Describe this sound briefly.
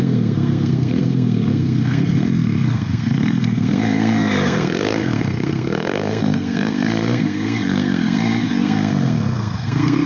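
YCF 150 pit bike's single-cylinder four-stroke engine revving, its pitch climbing and dropping over and over as it rides.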